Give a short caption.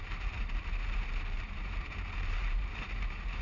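Wind rushing over a microphone mounted on the outside of a moving vehicle, with a steady low rumble of road and tyre noise.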